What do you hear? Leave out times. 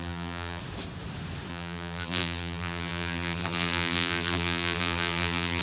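Automated rearview-mirror assembly machine running.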